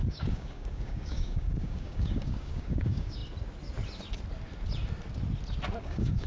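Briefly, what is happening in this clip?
Boots striking pavement at a steady walking pace, picked up by a camera carried by one of the walkers, over a steady low hum.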